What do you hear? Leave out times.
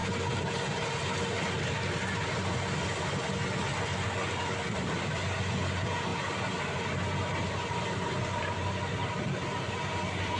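Kubota combine harvester's diesel engine running steadily while the machine cuts standing corn, a continuous even hum.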